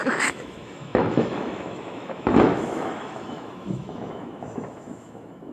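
Fireworks going off: two loud bangs about a second and a half apart, each trailing off in a rolling echo, then a fainter thump.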